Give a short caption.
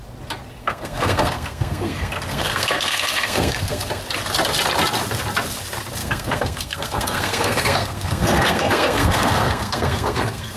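Large rusted corrugated metal culvert being shoved off a pickup's flatbed.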